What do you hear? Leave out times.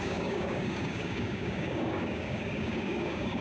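DF4B diesel-electric locomotive hauling a long train of wagons in the distance: a steady low rumble.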